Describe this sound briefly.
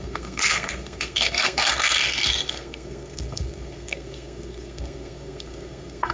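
A wooden spatula stirring canned tuna with mayonnaise in a wooden bowl.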